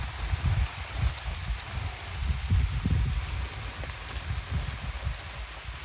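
Quaking aspen leaves fluttering in a breeze, a faint, even rustle, with low wind rumble on the microphone now and then.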